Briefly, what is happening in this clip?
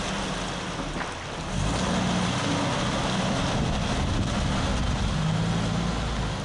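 Beijing jeep's engine running as it drives through a shallow river and climbs out onto the gravel bank, with water splashing around its wheels.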